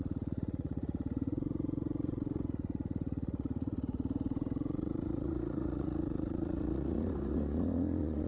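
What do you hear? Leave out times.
A KTM 350 EXC-F's single-cylinder four-stroke engine being ridden hard. Its pitch climbs and drops again and again as the throttle is opened and closed.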